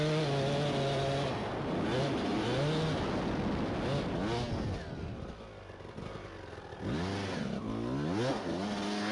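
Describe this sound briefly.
Suzuki RM250 two-stroke motocross engine revving up and down again and again as the bike rides, its pitch rising and falling several times.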